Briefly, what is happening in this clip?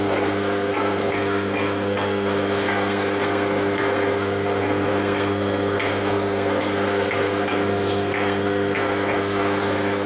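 Aquarium pump running with a steady hum and rapid, irregular light ticking.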